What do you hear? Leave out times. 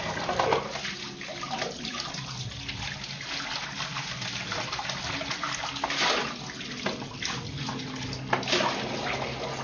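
Water running and splashing from a tap, with several short knocks and clatters scattered through.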